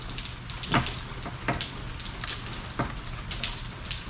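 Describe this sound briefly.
Steady hiss of heavy rain falling, with scattered clicks, rustles and knocks of cables, a hose and a plastic compressor body being handled on a table.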